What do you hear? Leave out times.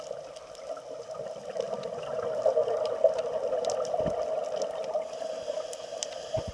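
Muffled underwater sound of scuba diving.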